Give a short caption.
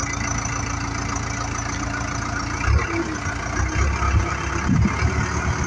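Terex TX760B backhoe loader's diesel engine running steadily while the machine moves across the yard.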